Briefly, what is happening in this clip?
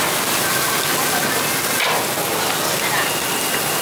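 Beef and pork skewers sizzling over a charcoal grill, a steady crackling hiss.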